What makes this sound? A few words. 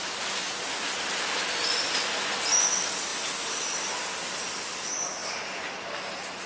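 water spray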